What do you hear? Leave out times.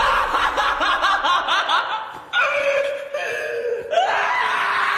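Black-and-tan Shiba Inu screaming in long, wavering cries while held down and handled on an examination table: a distressed protest at being restrained. Three cries, the last rising in pitch and held longest.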